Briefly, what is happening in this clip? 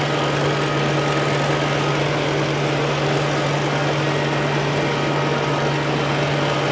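Kubota M6060 tractor's four-cylinder diesel engine running steadily while mowing hay.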